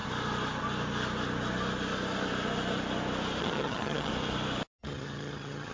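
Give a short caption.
420cc Predator single-cylinder four-stroke engine running steadily at speed as the homemade mini 4x4 drives down a gravel driveway.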